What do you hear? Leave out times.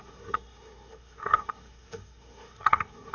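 Sewer inspection camera's push cable being fed into the line.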